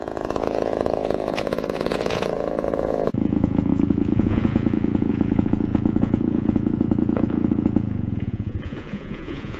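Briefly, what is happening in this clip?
McCulloch Pro Mac 570 two-stroke chainsaw running at high revs.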